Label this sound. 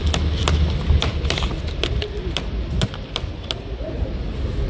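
taps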